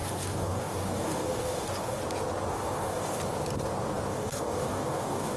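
Pocketknife blade working a piece of turtle shell: a few sparse, sharp clicks and light scraping over a steady low hiss.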